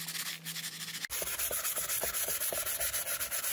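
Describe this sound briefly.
Hand sanding: repeated back-and-forth rubbing strokes with short pauses.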